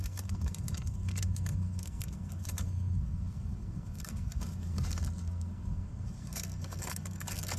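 Plastic trash bags crinkling and rustling in irregular crackly bursts as an opossum roots through them, busiest near the end. A steady low hum runs underneath.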